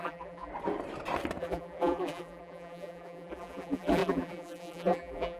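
Freshly baked bread being taken out of a clay tandir oven by hand and iron hook: irregular knocks and scrapes, the loudest about four seconds in.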